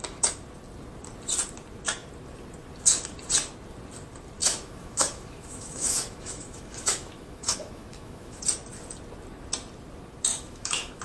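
Close-miked eating sounds from a crawfish boil: lips smacking and sucking on spicy boiled crawfish and on seasoned fingers. Short crisp smacks and slurps at irregular intervals, coming faster near the end.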